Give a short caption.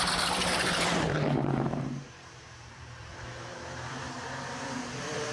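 Rally car engine running hard as the car comes past close by, with heavy tyre and road noise.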